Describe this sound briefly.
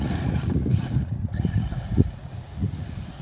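Arrma Typhon 1/8-scale RC buggy running on 6S: its brushless electric motor whines high in repeated surges as it speeds up and slows, with gear chatter from the drivetrain. Several louder low thuds come at irregular moments.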